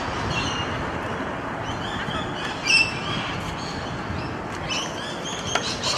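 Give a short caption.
Outdoor birdsong: several birds chirping and calling over a faint steady hiss.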